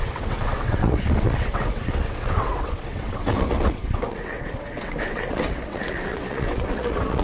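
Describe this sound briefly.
Electric mountain bike ridden hard over rough trail: frame, chain and suspension clattering and knocking along with tyre noise.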